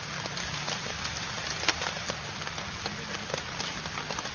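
Steady rain pattering on forest leaves, with scattered sharp drips, one louder drip a little under two seconds in.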